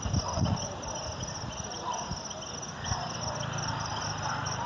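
Crickets chirring steadily and faintly, a fine pulsing high trill. Two short low thumps come within the first second.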